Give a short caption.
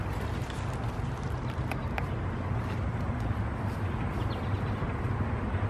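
Fennel and weeds being pulled up by hand: faint rustling of stems and leaves with a few sharp snaps and clicks, over a steady low background hum.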